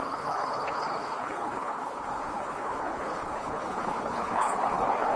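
Steady hum of road traffic, swelling around four and a half seconds in. A bird gives a short, rapid, buzzy trill near the start and a brief high note about four and a half seconds in.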